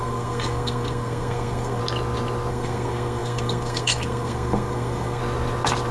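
A few faint, sparse clicks and taps of small carburetor parts (needle, seat and gasket) handled on a paper-covered workbench, the loudest about four and six seconds in, over a steady low hum.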